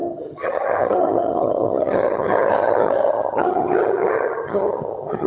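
Several dogs barking at once in a shelter kennel, a continuous din of overlapping barks with a brief lull just before half a second in.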